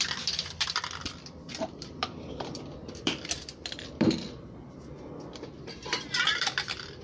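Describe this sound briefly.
Aerosol spray-paint cans being handled.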